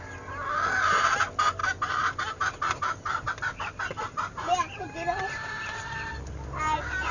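Chickens clucking: a quick run of short clucks, then a few longer calls that bend in pitch.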